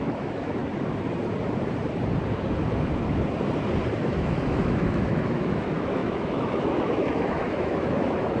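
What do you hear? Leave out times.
A train running on an elevated railway viaduct.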